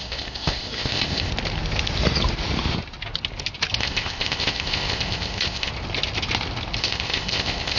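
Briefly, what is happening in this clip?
Snow pellets (graupel) pattering.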